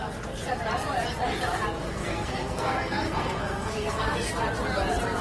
Soundscapes > Indoors
People-Talking-Ambience
Group of people in public space talking simultaneously. Can create the illusion of being in a busy public setting.